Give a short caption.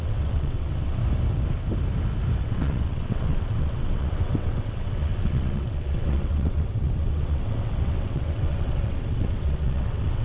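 A car driving along a road: steady low rumble of wind buffeting the microphone, mixed with tyre and road noise.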